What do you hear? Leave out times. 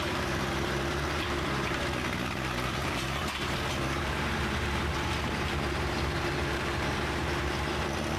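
Engine running steadily at a constant speed.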